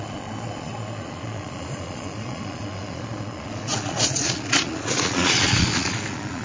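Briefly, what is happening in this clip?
Air-conditioning condenser fans running with a steady droning hum and a low tone.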